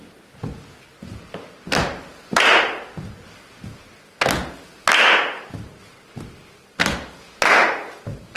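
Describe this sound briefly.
Body percussion by a small group in unison: soft thumps of hands patting chests and slapping thighs alternating with louder, sharper handclaps, in a repeating rhythm.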